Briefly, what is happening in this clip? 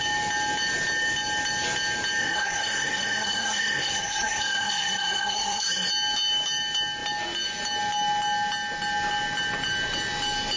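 A steam locomotive venting steam.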